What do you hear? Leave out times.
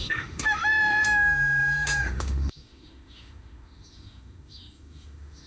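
Many small birds chirping continuously in quick short notes.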